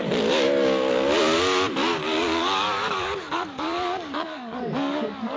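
Hill-climb motorcycle with a long extended swingarm at full throttle, launching up a steep dirt slope. The engine pitch rises and falls repeatedly as the rear tyre spins and throws dirt.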